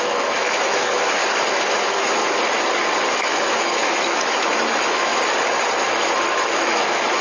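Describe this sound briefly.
Steady, even hiss of background noise.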